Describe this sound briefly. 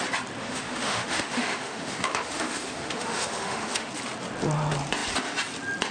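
A knife cutting through crisp, deep-fried breaded toast sandwiches, a continuous crackling crunch of the fried crust.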